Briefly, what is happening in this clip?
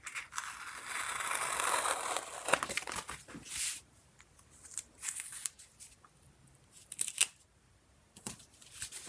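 Masking tape being peeled off a plastic acetate sheet.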